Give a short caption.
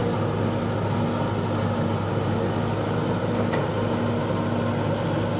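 Caterpillar E120B hydraulic excavator running steadily while its bucket digs and scrapes soil.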